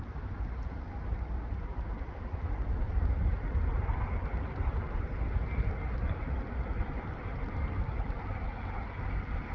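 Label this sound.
train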